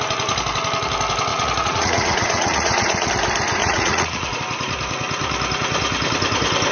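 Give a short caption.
Walk-behind Falcon sod cutter running, its small engine and cutting mechanism making a steady, rapid rattling drone.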